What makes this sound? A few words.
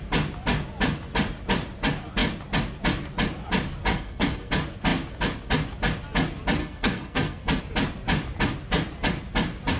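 steam traction engine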